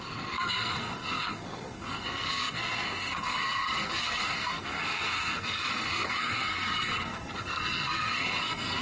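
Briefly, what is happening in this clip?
An American Girl doll-sized mini violin being bowed to play a tune.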